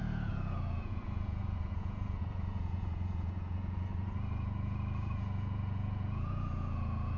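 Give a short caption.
Honda ST1100's V4 engine running at low speed during a slow U-turn, with two gentle throttle rises.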